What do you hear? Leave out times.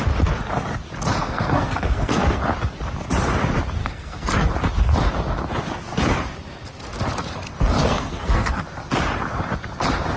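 Footsteps trudging through deep snow, a steady walking pace of crunching, swishing steps.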